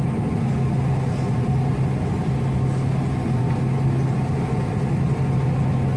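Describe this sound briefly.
Airliner's turbofan engines running at idle thrust while the jet taxis after landing, heard from inside the cabin beside the wing: a steady low hum over an even rushing noise.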